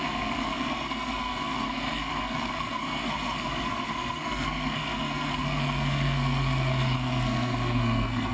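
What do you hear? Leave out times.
Spec Racer Ford's four-cylinder engine running under load.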